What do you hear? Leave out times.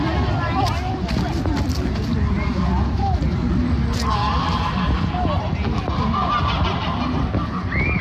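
Geese honking now and then in short calls over a steady outdoor background.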